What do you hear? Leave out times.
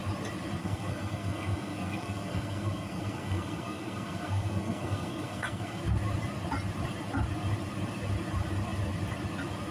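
Sliced garlic frying in a pan and being stirred with a wooden spatula: scattered clicks and knocks of the spatula against the pan over a steady low hiss.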